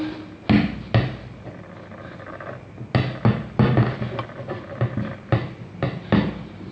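Hands pressing soft clay and a leaf into a spoon over newspaper: irregular small taps, knocks and scratchy rustles, about a dozen in all, clustered after the first second and again from about three seconds on.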